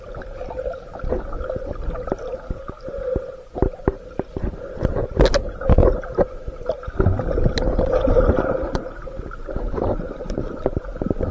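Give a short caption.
Muffled underwater sound heard through a waterproof camera housing: water rumbling and knocking against the housing.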